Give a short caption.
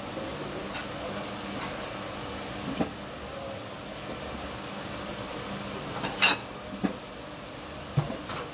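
Dishes and cutlery clattering in scattered sharp knocks.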